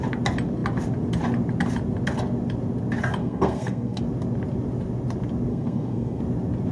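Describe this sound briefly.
Small paint roller being rolled back and forth in a metal paint tray to load it with contact adhesive: a run of quick scratchy clicks and rattles from the roller frame against the tray, with softer rubbing later on.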